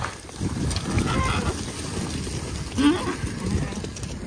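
Sheep bleating: a couple of faint calls, then a louder, drawn-out bleat near the end.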